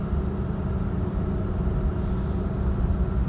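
2003 Mitsubishi Pajero V33's 6G72 V6 engine running steadily at low speed, heard from inside the cabin as a low, even rumble.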